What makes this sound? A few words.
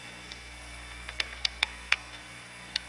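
metal parts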